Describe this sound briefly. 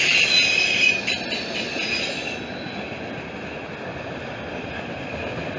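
Freight train cars rolling past, with a continuous rumble of steel wheels on rail.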